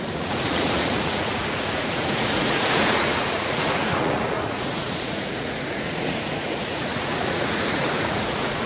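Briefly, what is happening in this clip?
Ocean surf.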